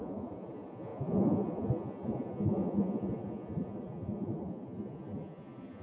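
Rolling thunder: deep rumbles that swell again about a second in and near the three-second mark, then slowly die away, with a faint steady high tone above them from about two seconds in.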